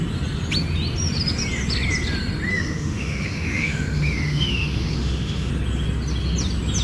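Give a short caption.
Small birds chirping and trilling, many short overlapping calls and whistles throughout, over a faint steady low hum.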